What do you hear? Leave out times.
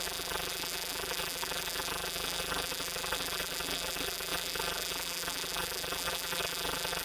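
Lister Petter AD1 single-cylinder air-cooled diesel engine running steadily at its governed 3000 rpm, driving a 5 kVA Markon generator.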